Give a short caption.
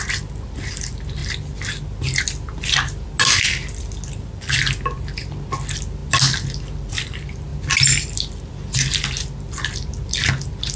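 A spoon mixing mayonnaise into a bowl of chopped chicken, pineapple and vegetables: irregular wet squishes and sharp clicks of the spoon against the bowl.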